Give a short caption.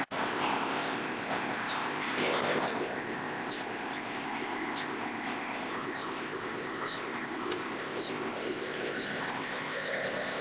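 Small sea waves washing up onto a dark pebble beach.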